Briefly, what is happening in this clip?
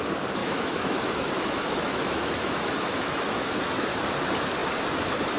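Rushing stream water, a steady, even noise.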